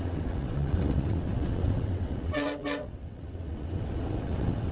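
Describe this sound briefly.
Bus engine and road noise heard from the driver's cabin while under way.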